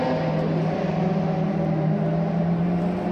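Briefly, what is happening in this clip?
Racing car engines on a circuit, their notes rising and falling as the cars accelerate and pass.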